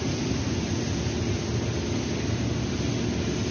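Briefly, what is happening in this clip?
Steady loud hiss over a low hum, workshop background noise.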